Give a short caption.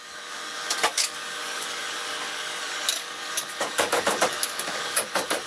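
Pneumatic impact wrench hammering lug nuts off a car wheel, in several separate runs with pauses between them.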